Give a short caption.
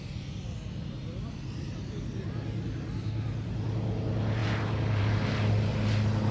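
Antonov An-2 biplane's nine-cylinder Shvetsov ASh-62IR radial engine and propeller at takeoff power, growing louder as the aircraft climbs out past.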